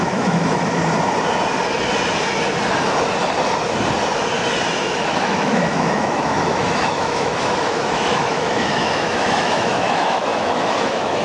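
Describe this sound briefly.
Container freight train hauled by a diesel locomotive passing through a station at speed without stopping: a loud, steady rumble of the engine and the long run of wagon wheels clattering over the rail joints.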